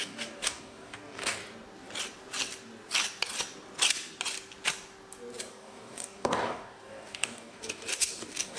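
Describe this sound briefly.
Butcher handling and cutting a bone-in beef rib section on a cutting table.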